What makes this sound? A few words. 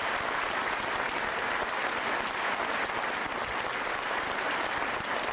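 applause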